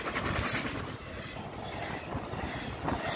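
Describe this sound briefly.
CSX freight train's cars rolling past, wheels clacking over the rail joints in a repeating rhythm, with brief high screeches from the wheels.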